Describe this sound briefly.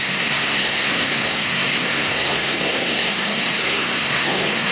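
Stick-welding arc crackling and sizzling steadily as a hot pass is run around 6-inch schedule 80 steel pipe.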